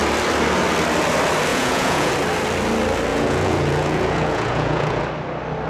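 Two drag-racing motorcycles running flat out down the quarter-mile after the launch, a loud, steady engine blare that fades near the end as the bikes get far down the track.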